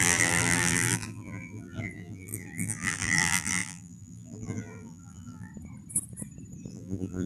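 A hooked piau splashing and thrashing at the water's surface as it is reeled in beside the boat. There are two rough bursts about a second long, one just after the start and one about two and a half seconds in, followed by faint scattered clicks.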